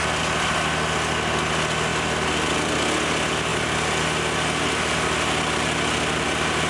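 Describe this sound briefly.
An engine running steadily with a deep hum.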